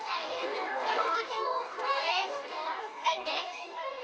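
Several children talking and calling out over one another, their voices overlapping too much to make out words. A single sharp click comes about halfway through.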